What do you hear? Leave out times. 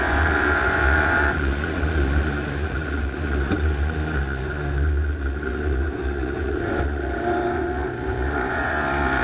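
Open-cockpit buggy's engine heard from onboard while driven hard round a track.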